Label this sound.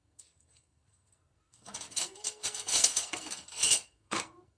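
handling noise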